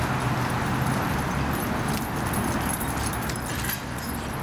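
Steady outdoor city background noise, with light metallic jingling and small clicks from about two seconds in, and a brief handling bump near four seconds.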